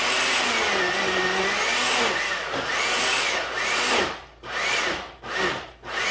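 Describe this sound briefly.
Countertop blender pulse-chopping green chili peppers and garlic in oil.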